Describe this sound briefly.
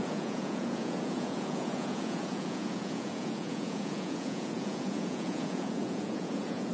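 Ocean surf breaking on a sandy beach: a steady rush of waves rolling in and foaming toward the shore.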